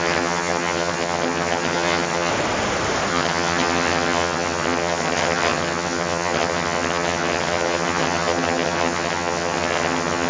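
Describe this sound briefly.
Storm runoff rushing down a concrete flood-control wash, churning white where it spills out from under a bridge. A steady, even rush of water with no let-up.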